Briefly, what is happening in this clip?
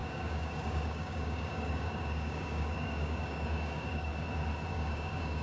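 Freight train of covered hopper cars rolling past behind two Union Pacific diesel locomotives.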